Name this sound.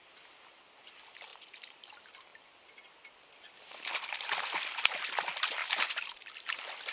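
water splashing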